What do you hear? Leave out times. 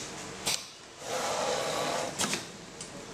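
Industrial automatic pattern sewing machine stitching trouser pocket and velcro seams through a clear template.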